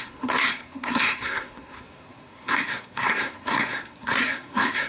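Kitchen knife slicing an onion on a wooden cutting board: a series of sharp knocks as the blade strikes the board, about two a second, with a pause of about a second midway.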